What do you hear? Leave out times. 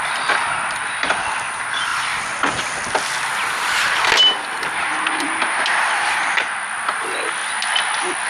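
Small metal clicks and knocks, scattered and irregular, as screws and fittings are worked back into a golf cart's steel seat bracket by hand, over a steady hiss.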